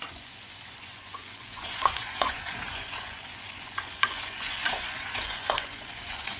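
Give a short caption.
Sliced carrots, onion and eggplant sizzling in oil in a nonstick pan while a wooden spoon stirs them, with frequent light knocks of the spoon against the pan.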